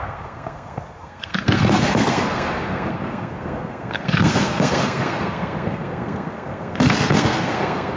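Aerial firework shells (ball shells) bursting high overhead. There are three groups of two or three sharp bangs about two and a half seconds apart, and another begins at the very end. Each group trails off in a long rolling echo.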